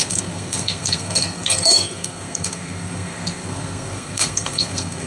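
Scattered light clicks and clinks of kitchen utensils, with one louder ringing metallic clink about one and a half seconds in, over a faint steady low hum.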